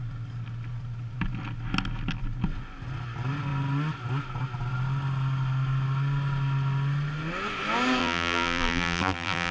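Polaris Axys two-stroke snowmobile engine idling steadily, then revving up and down as the sled drops off a cliff. A sharp thud about nine seconds in marks the landing, and snow sprays around the sled.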